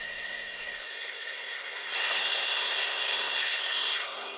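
Makita track saw (plunge-cut circular saw) cutting along a slabwood board on its guide rail. About two seconds in the cut gets much louder for a couple of seconds. Near the end the motor winds down with a falling whine.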